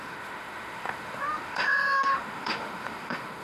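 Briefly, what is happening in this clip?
Concrete paving blocks knocking against each other as they are set into place.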